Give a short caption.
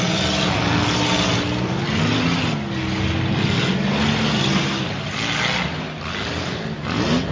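Several demolition-derby cars, 1990s and newer, with their engines revving up and down over one another, and now and then the knock of a car-to-car hit.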